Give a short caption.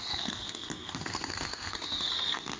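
Fireworks display: a dense, continuous barrage of shell bursts, bangs and crackling.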